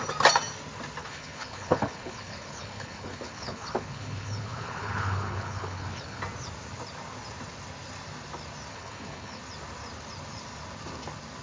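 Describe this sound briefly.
Spoon and spatula clicking and knocking against a nonstick frying pan of mushrooms cooking in oyster sauce.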